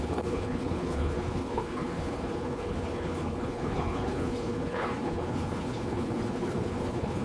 Soundscapes > Urban
Public address system announcing arrival to Atemajac train station in Guadalajara, México.
ambience, field-recording, Guadalajara, train, urban